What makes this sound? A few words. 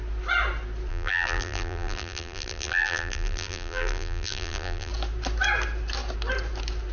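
dog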